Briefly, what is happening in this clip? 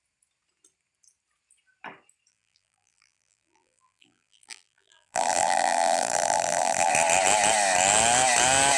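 Stihl 070 two-stroke chainsaw ripping a log lengthwise into planks.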